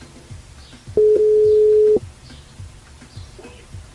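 Telephone ringback tone on an outgoing call: a single steady ring at one pitch, about a second long, starting about a second in. The called line is ringing and has not yet been answered.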